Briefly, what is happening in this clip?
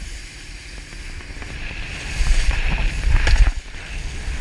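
Wakeboarding heard on a GoPro: wind buffeting the microphone with a steady low rumble, and the hiss of water spraying off the board as it carves through the boat's wake. The hiss swells and fades as the rider crosses the wake.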